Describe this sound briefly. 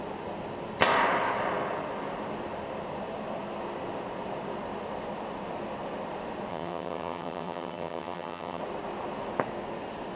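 Electric arc welding on a car's front suspension A-arm: a steady hiss from the arc.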